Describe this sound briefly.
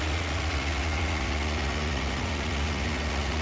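Freshly built 2054 cc air-cooled Volkswagen flat-four stroker engine running steadily on a run stand during its cam break-in.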